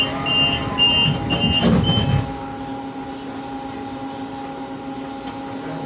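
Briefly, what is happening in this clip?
Tram standing at a stop, its on-board equipment humming steadily.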